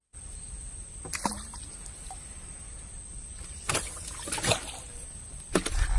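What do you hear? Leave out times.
Outdoor sound of a small wooden boat on a river: water lapping with a few sharp knocks and a thin, steady high-pitched tone.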